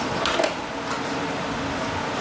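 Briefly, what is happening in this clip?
A few sharp clicks and knocks, about five in all, from hand tools and parts being worked inside the fuselage of a model jet while the landing gear is removed, over a steady background hum.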